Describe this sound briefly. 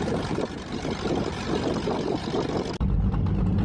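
Motorboat under way: a steady engine drone with heavy wind rumble on the microphone and water noise.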